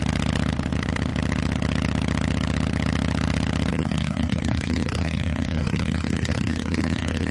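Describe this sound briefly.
Harley-Davidson Forty-Eight's air-cooled 1200 cc V-twin running through loud Vance & Hines exhausts.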